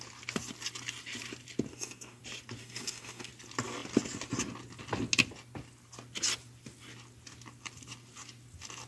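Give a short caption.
Kittens playing with toys on a cardboard floor, pawing and biting at them.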